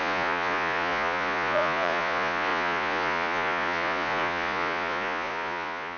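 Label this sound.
applause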